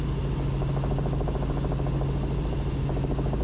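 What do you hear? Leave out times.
Helicopter in flight: the engine and rotor make a steady, loud drone, a strong low hum with a fainter high whine above it.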